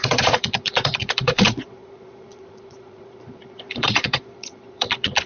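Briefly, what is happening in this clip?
Computer keyboard being typed on in quick runs of keystrokes.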